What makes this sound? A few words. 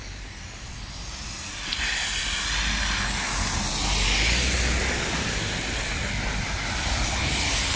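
vehicle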